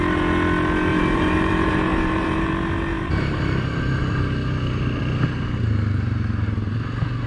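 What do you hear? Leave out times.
ATV engine running as the quad is ridden along a dirt trail, its note rising and falling with the throttle.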